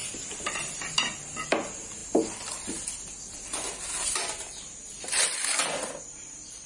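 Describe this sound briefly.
Scattered knocks, taps and rustles as a baked yufka flatbread is lifted off a hot steel sac griddle with a long wooden stick and laid on a stack of bread.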